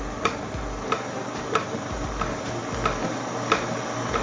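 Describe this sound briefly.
Hobart-built KitchenAid stand mixer running on low speed, beating buttercream in its steel bowl.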